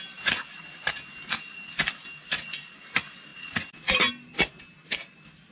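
Sharp knocks or chops repeating about twice a second, with a louder double knock a little past the middle, over a steady high drone of insects.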